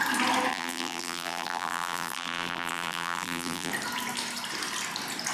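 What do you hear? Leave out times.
Water trickling from a stone lobby fountain's bronze spouts into its basin.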